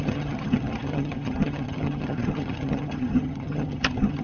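Heavy monsoon rain with hail drumming on a car's roof and windows, heard from inside the car. A soft low thump recurs a little faster than once a second, and one sharp tap stands out about four seconds in.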